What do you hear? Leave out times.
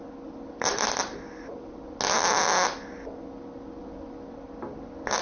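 MIG welder stitch-welding a sheet-steel patch panel.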